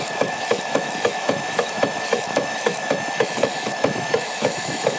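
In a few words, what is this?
mortiser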